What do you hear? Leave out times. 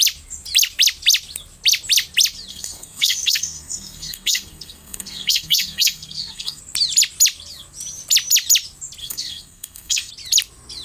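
Bar-winged prinia (ciblek) calling.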